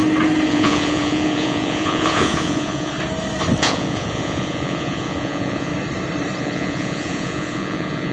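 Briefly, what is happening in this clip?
Hyundai crawler excavator's diesel engine running under working load as it digs and loads sand.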